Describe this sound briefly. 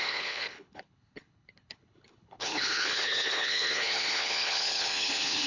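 Parkside PASD 4 B2 4-volt cordless screwdriver driving a wood screw into wood.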